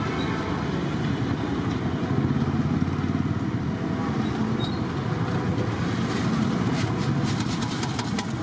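Steady low engine-like rumble. About six and a half seconds in comes a short run of light clattering as fried fritters are tipped from a steel bowl into a steel tray.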